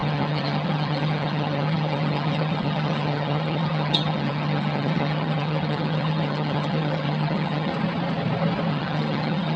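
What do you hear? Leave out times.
Steady machine hum: a low constant drone under an even hiss.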